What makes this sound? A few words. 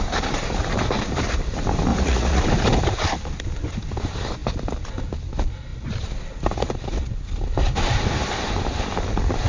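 skis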